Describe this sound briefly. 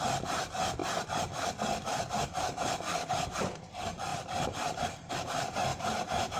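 Apple being grated by hand on a plastic grater lid over a glass container: continuous rasping, scraping strokes in a quick, even back-and-forth rhythm, broken by a few short pauses.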